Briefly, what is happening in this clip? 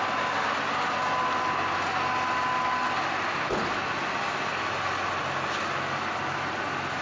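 A large coach bus's engine running as the bus moves slowly past at close range.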